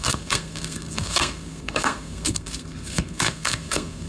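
A deck of tarot cards being shuffled by hand: about a dozen sharp, irregular card slaps and snaps, the loudest about one and a half seconds in and again near three and a half seconds.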